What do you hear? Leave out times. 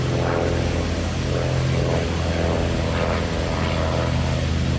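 Small propeller airplane's piston engine droning steadily as it flies overhead.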